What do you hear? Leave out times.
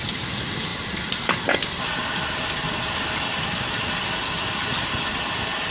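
Water bubbling at a steady simmer in a glass teapot of red berries, an even hiss.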